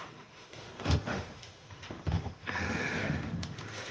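A cardboard shipping box being cut open by hand: two light knocks about one and two seconds in, then about a second of scratchy scraping as the blade works along the box near the end.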